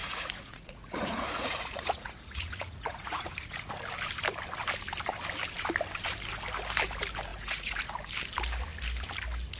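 Footsteps wading through a shallow stream, with irregular splashes and sloshes of water at each step.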